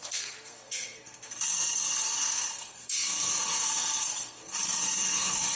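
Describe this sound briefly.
Overhead chain hoist lifting a boat of over a ton.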